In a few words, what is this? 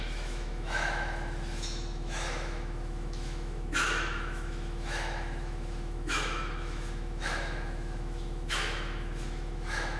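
breathing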